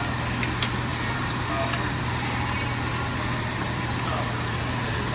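Steady low hum and hiss from a Korean barbecue table grill, with its overhead exhaust fan running and meat sizzling on the grill plate. A few light clicks of chopsticks and a fork on dishes.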